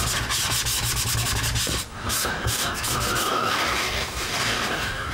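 Paper towel damp with glass cleaner rubbed quickly back and forth over an instrument-cluster gauge face: faint, rapid wiping strokes, broken by short pauses after about two seconds.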